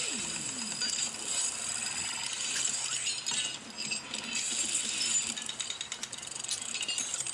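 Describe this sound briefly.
Plastic Rhinox transforming toy being twisted and folded by hand.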